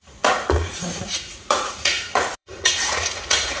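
Metal spoon scraping chopped roasted nuts off a plate into a steel mixing bowl of flour, with a series of irregular sharp clinks of the spoon against the plate and bowl.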